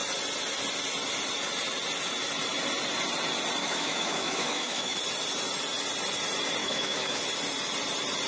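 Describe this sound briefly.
Old vertical bandsaw running steadily, a hissing rush with a thin high whine from the blade.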